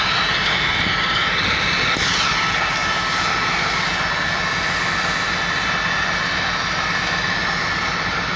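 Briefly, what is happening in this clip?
Steady running noise of a train at a railway station.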